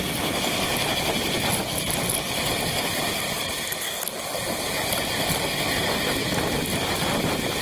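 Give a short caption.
Steady rushing noise of wind on a bike-mounted camera's microphone and bicycle tyres on a rain-soaked road.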